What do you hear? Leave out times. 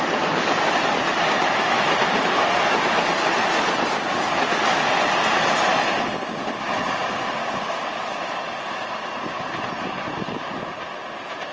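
Electric commuter trains passing close by, the wheels rumbling and clicking over the rail joints.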